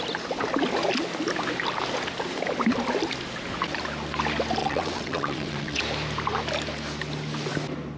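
Kayak being paddled: the paddle blades dip and drip water, with small splashes and scattered ticks. A faint low steady hum comes in about three and a half seconds in.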